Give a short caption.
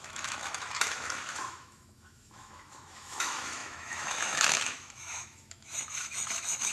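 Plastic LEGO Duplo toy train being handled and pushed along: sharp plastic clicks and knocks.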